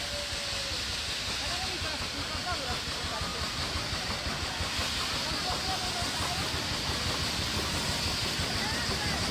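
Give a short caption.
Rack-railway steam locomotive letting off steam in a loud, steady hiss, with faint voices underneath.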